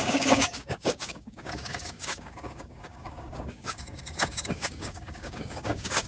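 A sharp hand chisel paring a wooden dowel stub flush with the face of a timber frame: a run of short, irregular scraping cuts.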